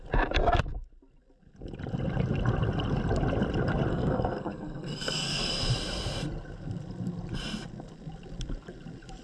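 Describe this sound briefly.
Scuba diver breathing through a regulator underwater.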